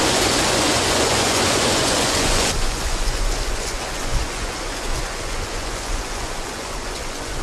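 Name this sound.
ambient noise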